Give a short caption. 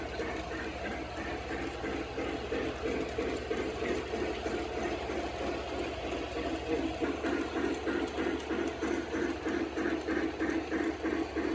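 Model-railroad steam locomotive pulling Christmas cars along shelf-layout track.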